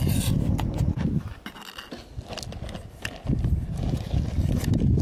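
Long metal spoon stirring and knocking in a metal camp pot, a scatter of light clicks and scrapes. Under it runs a low rumble that drops away for about two seconds in the middle.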